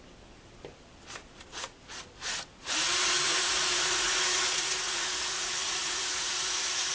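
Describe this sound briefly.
Electric drill with a small (7/64-inch) bit drilling holes into an outboard lower-unit propeller-shaft seal, so that screws can be driven in to pull the seal out. A few clicks come first.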